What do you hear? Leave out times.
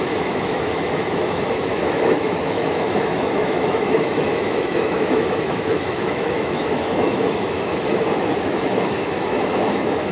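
Indian Railways express passenger coaches rolling past on the adjacent track: a steady rumble and rattle of wheels on the rails.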